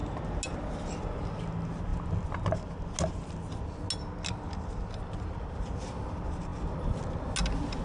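Sharp metallic clicks and clinks of steel winch cable and a snatch block being handled, scattered and irregular, the loudest about two and a half seconds in, over the steady low rumble of an idling engine.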